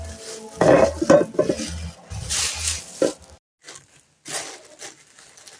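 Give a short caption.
Plastic shopping bags rustling and crinkling in short, scattered bursts as items are handled, with quiet gaps between.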